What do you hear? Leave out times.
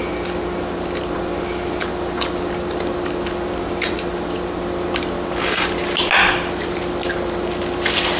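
Eating and table-handling sounds: scattered clicks and clinks of plates and cutlery, rustling of a paper wrapper, and chewing, with a few louder bursts of handling.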